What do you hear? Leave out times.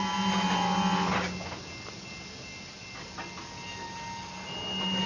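Freight train of tank cars creeping along, with steel wheels and brakes squealing in several thin tones over a steady low hum.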